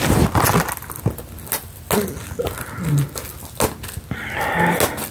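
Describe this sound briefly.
A Blu-ray case and its packaging being handled: crinkling and tearing with scattered small clicks and knocks.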